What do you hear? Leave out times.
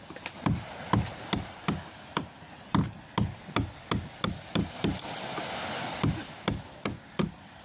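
Hammer striking a chisel to chip damaged fibreglass off a boat hull.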